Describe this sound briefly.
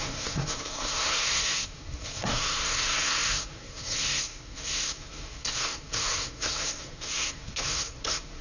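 Paint brush sweeping dust and debris across stair treads in many short, repeated strokes, a soft dry bristle swishing.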